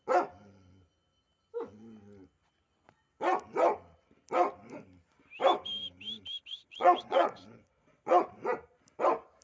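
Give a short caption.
Pit bull barking over and over in short, loud barks.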